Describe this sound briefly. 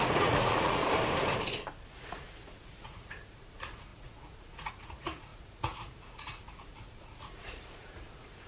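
Hornby K1 OO gauge model locomotive running along the track.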